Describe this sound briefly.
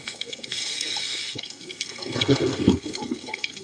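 Scuba diver breathing underwater through a regulator.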